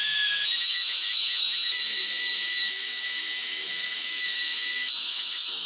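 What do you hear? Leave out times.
Handheld trim router running at high speed and cutting grooves into a hardwood blank.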